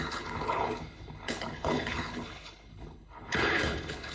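Metal salad tongs tossing dressed lettuce in a ceramic bowl: a few sharp clinks of metal on ceramic, the loudest about three and a half seconds in, with a soft rustle of leaves between.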